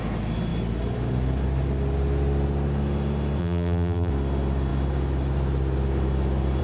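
Cessna 172's piston engine and propeller droning steadily in flight, heard inside the cabin; the drone grows slightly louder about one and a half seconds in.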